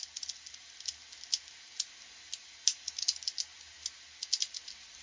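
Irregular small plastic clicks from a ShengShou magnetic Rubik's Clock as its pins are pushed and its dials turned by hand, some in quick clusters, with one sharper click about two and a half seconds in.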